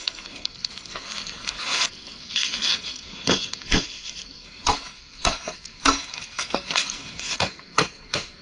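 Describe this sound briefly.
Machete chopping into a wooden pole, cutting a notch.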